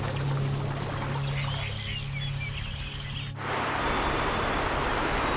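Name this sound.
river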